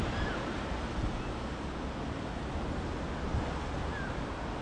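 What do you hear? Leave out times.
Wind rumbling on the microphone over a steady wash of sea surf.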